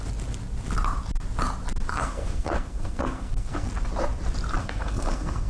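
Close-up chewing of crispy fried fish and rice, a crunchy mouth sound repeating about twice a second.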